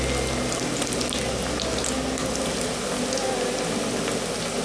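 Potato noodle fingers deep-frying in hot oil: a steady sizzle with scattered sharp crackles and pops.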